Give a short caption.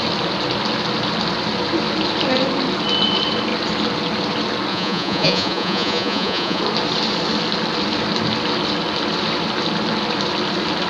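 Prawn gravy simmering in a kadai on a gas burner.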